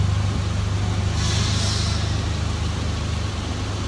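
A steady low mechanical hum runs throughout, with a short high hiss about one and a half seconds in.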